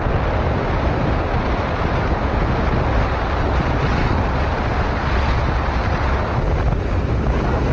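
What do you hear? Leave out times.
Steady wind rush on the microphone of a moving motorcycle at highway speed, with engine and road noise from the 2015 Yamaha FZ6R mixed in underneath.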